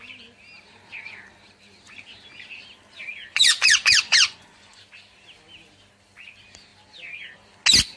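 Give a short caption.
Rose-ringed parakeets screeching.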